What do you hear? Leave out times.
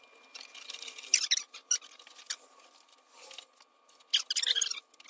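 Workshop handling noise: irregular clicks, clinks and scrapes of tools and metal parts as a small engine is fitted to a go-kart frame, over a faint steady high whine.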